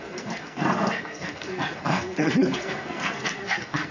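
A corgi puppy and a Lhasa Apso play-fighting, making short dog vocal sounds; the loudest call comes a little past halfway.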